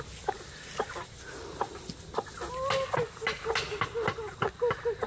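A flock of chickens clucking as they are fed paddy rice, with many sharp clicks among the calls; the clucking grows busier and louder about halfway through.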